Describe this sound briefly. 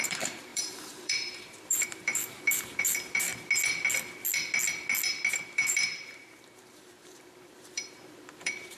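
Runs of quick, sharp metallic clicks, typical of a hand ratchet or bit driver, as screws are backed out of a linear actuator's housing.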